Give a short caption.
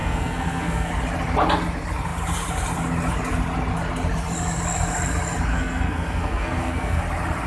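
Sumitomo SH210 hydraulic excavator's diesel engine running steadily as it digs.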